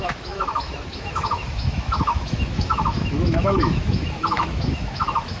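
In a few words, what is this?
animal call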